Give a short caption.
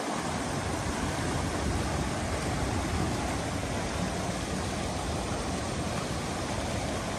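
Whitewater rapids rushing steadily over rock slabs at the head of a waterfall.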